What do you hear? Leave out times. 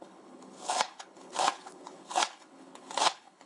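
Chef's knife mincing onion on a plastic cutting board.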